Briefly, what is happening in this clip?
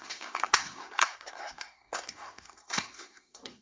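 Stiff plastic blister packaging being cut and torn open with scissors.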